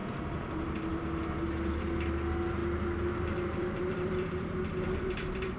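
Mercedes-Benz O405 city bus under way, heard from inside: a steady engine and drivetrain drone with a whine that rises slightly in pitch, and light rattles from the body. The low rumble eases a little about four and a half seconds in.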